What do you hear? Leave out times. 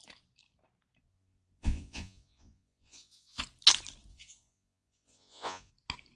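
Close-miked chewing of malatang with tofu skin and glass noodles, in spells broken by a few short silences.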